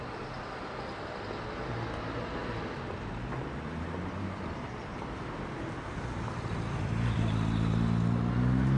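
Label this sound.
car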